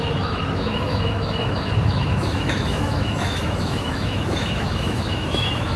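A bird calling in an even rhythm of high chirps, about three to four a second, over a low steady outdoor rumble.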